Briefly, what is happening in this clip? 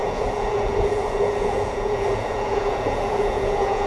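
Amtrak passenger train running steadily along the track, heard from inside its rear car: an even running rumble with a steady droning tone over it.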